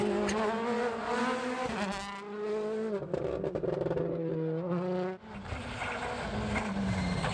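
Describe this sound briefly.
Rally cars, among them a Hyundai i20 WRC, accelerating hard out of hairpin bends. Each engine's pitch climbs and breaks again and again as it upshifts, and one car after another passes.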